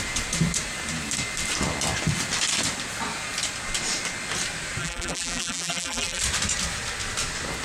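An Australian Shepherd's claws clicking and scuffling on a hardwood floor as it plays, in scattered light taps with a quick run of clicks about five and a half seconds in.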